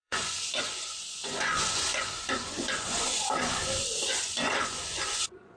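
Onion pieces and green chillies sizzling in hot oil in a pan while being stirred, with scrapes against the pan about every half second to a second. It starts just after a brief gap and cuts off suddenly near the end.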